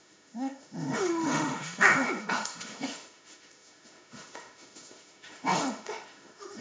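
Two corgis play-fighting, growling and barking in irregular bursts, loudest about two seconds in and again about five seconds in.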